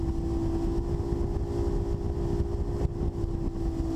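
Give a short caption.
Skeeter ZX225 bass boat's outboard motor running steadily under way, a continuous drone whose pitch drifts slightly a few times, over a heavy low rush of wind and water.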